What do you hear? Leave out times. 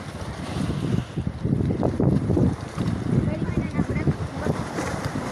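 Gusty wind buffeting the phone's microphone, an irregular low rumble that rises and falls.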